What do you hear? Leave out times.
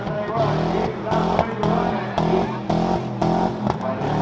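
A rough truck's engine revving hard and backing off again and again, its pitch rising and falling as it runs a dirt course.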